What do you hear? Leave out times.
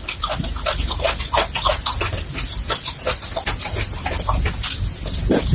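Close-miked eating by hand: faint, irregular chewing and lip-smacking clicks as handfuls of biryani rice are eaten.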